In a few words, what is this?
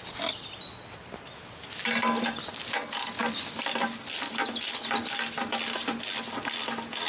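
ratchet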